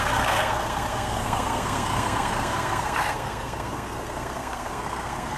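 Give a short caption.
Detroit DD15 six-cylinder diesel of a Freightliner heavy truck idling steadily, with a couple of short hisses.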